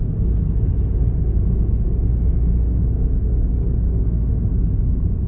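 Inside the cabin of a moving Hyundai Creta: a steady, low, muffled hum over road noise, from a worn front wheel bearing, which the owner places at the front right side.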